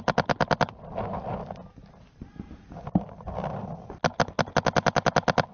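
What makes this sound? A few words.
paintball gun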